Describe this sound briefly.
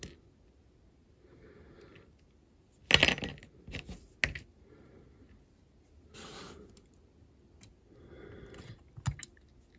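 Scattered light clicks and taps of small parts and tools being handled on a workbench while a die-cast model car is glued together.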